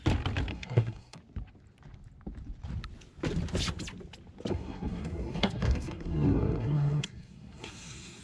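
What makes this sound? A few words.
fishing reel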